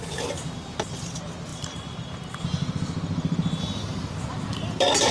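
A motor vehicle's engine running close by, a low pulsing rumble that grows stronger about halfway through, with a short noisy burst near the end.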